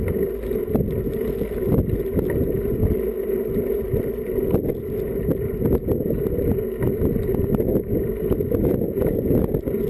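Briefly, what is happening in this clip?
Steady rumbling wind noise buffeting the microphone of an action camera mounted on a moving road bicycle, mixed with rolling road noise.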